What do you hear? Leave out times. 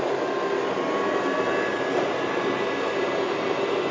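Miele Scout RX3 robot vacuum cleaner running over carpet.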